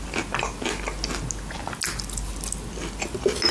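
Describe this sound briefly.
Close-miked chewing of a mouthful of baked sushi roll: wet mouth clicks and smacks at irregular intervals.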